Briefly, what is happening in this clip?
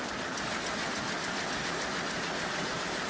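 Heidelberg Speedmaster SM74 five-colour sheetfed offset press running, a steady mechanical clatter with fast, even ticking over a constant hum.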